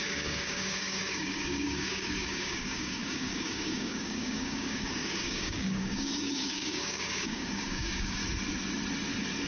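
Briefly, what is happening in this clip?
Pressure washer running steadily with a rotary patio-cleaner attachment, its spray hissing against concrete paving slabs over the steady hum of the machine's motor and pump.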